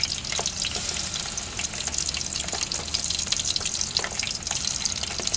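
Chicken drumsticks sizzling and crackling in plenty of hot oil in a pan on a portable gas stove, with a few sharper clicks as pieces are handled in the pan.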